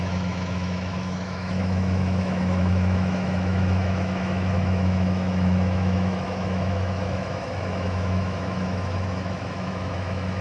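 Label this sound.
combine harvester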